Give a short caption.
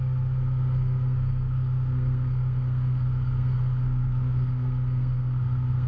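Cessna 172's piston engine and propeller droning steadily in flight, picked up by a camera mounted outside on the airframe.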